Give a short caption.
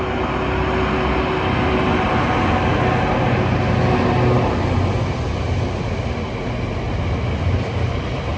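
A diesel locomotive running past.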